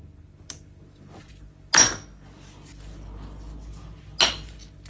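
Two sharp metal knocks about two and a half seconds apart, the first ringing briefly, with a few lighter clicks. They come from striking an impact driver's metal front housing, set on a socket over a wooden block, to knock the anvil bushing out.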